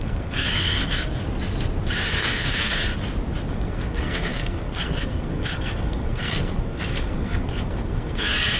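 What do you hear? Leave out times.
LEGO Mindstorms NXT robot turning and flipping a Rubik's cube.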